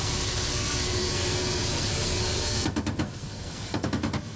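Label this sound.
helicopter gun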